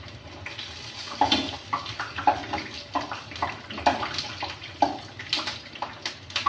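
Flour-coated potato fries sizzling in hot oil in a frying pan, a steady hiss with irregular pops and crackles. Water from the damp coating is spattering in the oil.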